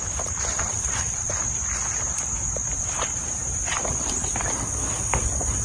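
Steady high-pitched insect chorus, with scattered footsteps on a wooden porch deck.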